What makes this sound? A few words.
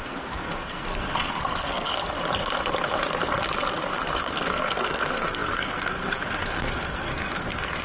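pouring liquid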